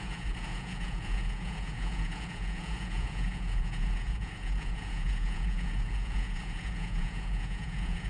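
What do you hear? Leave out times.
Car driving at steady road speed, heard from inside the cabin: an even, low rumble of engine and tyres on asphalt.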